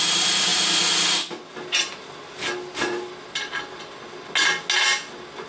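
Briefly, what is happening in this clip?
DeWalt cordless drill with a countersink bit countersinking holes in aluminium chequer plate.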